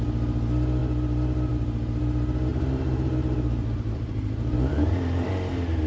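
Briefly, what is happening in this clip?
Honda CBR four-cylinder sport-touring motorcycle engine running at a steady idle, blipped on the throttle several times so the revs rise and fall back. The engine runs cleanly after its flat battery was recharged.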